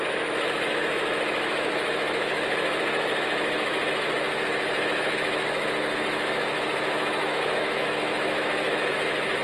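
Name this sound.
engine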